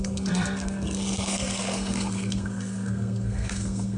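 A steady, low, engine-like hum, with a few faint small clicks as a freshly caught black bass is unhooked by hand.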